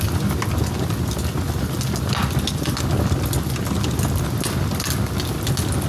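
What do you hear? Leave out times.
Wood fire crackling: scattered sharp pops and snaps over a steady low rumble.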